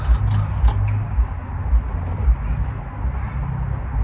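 A woman taking quiet sips of stout from a glass: a few faint, soft clicks and mouth sounds over a low steady hum.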